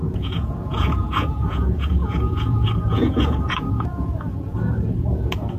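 Felt-tip marker squeaking and scratching in short strokes, about three a second, as it is drawn around an LED on a bulb's circuit board, with a sharp click near the end.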